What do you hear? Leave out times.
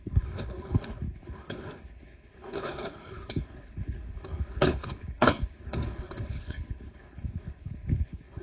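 Dishes and cutlery clinking a few times.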